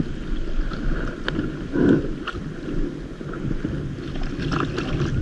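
Small waves lapping and splashing against the hull of an inflatable paddleboard, with a few light clicks and knocks scattered through.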